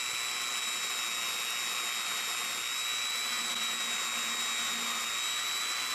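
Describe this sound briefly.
Grizzly detail belt sander motor and belt running with a steady high whine.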